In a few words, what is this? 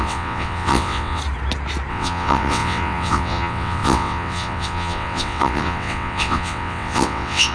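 tennis ball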